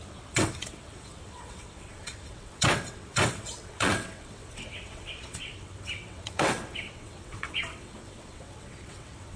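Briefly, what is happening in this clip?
Cleaver chopping through a raw fish head on a chopping block: about twenty sharp chops at an irregular pace, several coming in quick runs of two or three.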